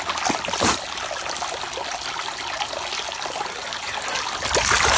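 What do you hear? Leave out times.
Shallow stream trickling and burbling over rocks, with a Doberman's legs splashing through the water as it wades.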